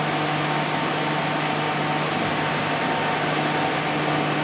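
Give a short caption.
Electric air blower running steadily, driving a jet of air up through a long tube: a rushing of air over a steady motor hum.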